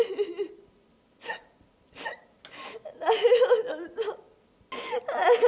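A young woman crying in short, high-pitched, broken sobs separated by brief silences.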